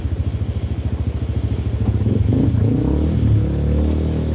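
Motorcycle engine running at low speed with an even pulsing beat, then revving up and easing back down in the middle.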